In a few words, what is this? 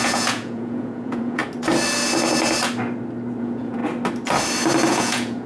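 electric screwdriver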